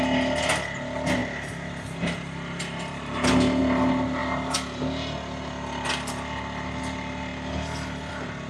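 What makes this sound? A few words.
tractor engine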